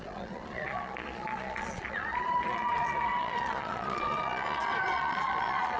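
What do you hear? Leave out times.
Spectators' voices and sustained shouts overlapping in a large indoor arena.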